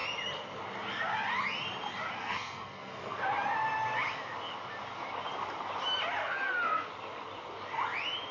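Recorded whale and killer whale calls: a string of whistles and squeals that sweep up and down in pitch, one every second or two, over a steady hiss.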